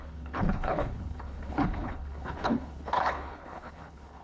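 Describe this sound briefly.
Irregular knocks, thuds and creaks of feet and hands on a wooden ladder while climbing down from a hayloft, over a steady low hum.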